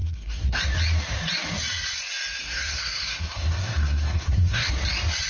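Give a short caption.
Handheld electric circular saw cutting through a wooden board in two passes.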